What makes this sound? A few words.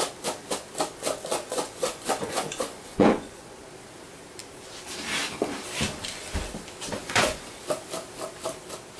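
spoon in bowl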